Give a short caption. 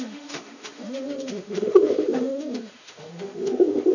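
A flock of domestic pigeons cooing, with many coos overlapping.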